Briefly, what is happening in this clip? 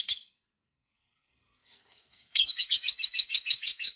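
Lovebird calling: a quick run of sharp, high chirps.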